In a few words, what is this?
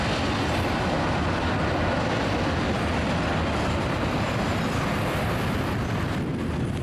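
freight train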